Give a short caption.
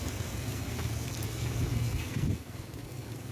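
Steady rain falling on a wet road and puddles.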